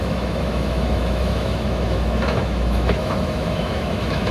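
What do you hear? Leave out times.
JCB backhoe loader's diesel engine running steadily under load while the backhoe arm digs.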